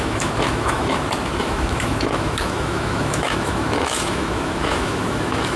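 Close-miked chewing of crunchy fried dried fish with rice by hand: a string of short, irregular crunches.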